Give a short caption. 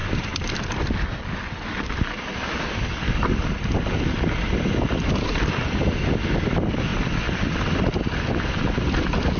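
Steady, heavy wind noise buffeting the microphone of a camera riding along on a moving mountain bike, with low rumble from the ride.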